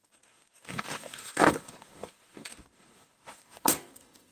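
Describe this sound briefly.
Close handling noise.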